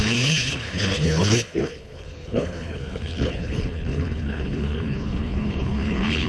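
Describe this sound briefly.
Dirt bike engine running under way off-road, its revs rising and falling with the throttle; several times the engine note drops off sharply for a moment before picking up again.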